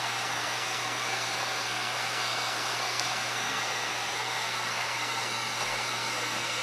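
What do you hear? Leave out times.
Electric heat gun running steadily: a constant rush of blown air over a low, even motor hum, used here to heat freshly poured epoxy resin.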